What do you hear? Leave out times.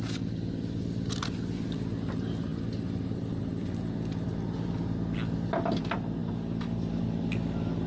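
A steady low engine drone, an even hum of a motor running nearby.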